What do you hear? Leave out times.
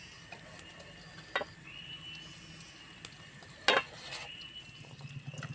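Eggs frying in hot oil in a steel wok over a wood fire.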